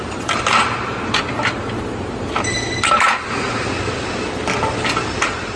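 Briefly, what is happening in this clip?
Thin formed steel fence sheets clinking and scraping against each other as they are slid and laid out by hand, in irregular sharp knocks and short sliding hisses over a steady low hum.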